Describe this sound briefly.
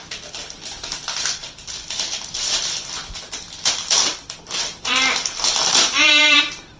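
Plastic packaging crinkling and crackling as a small wrapped item is opened by hand.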